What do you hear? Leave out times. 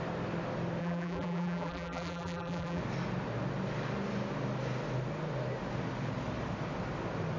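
Steady rumble of engines, like traffic.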